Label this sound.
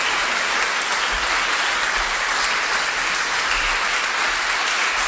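audience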